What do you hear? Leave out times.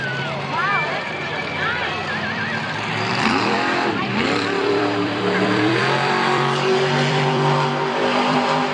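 Monster truck's supercharged V8 engine revving hard through a donut run, its pitch rising and falling over and over.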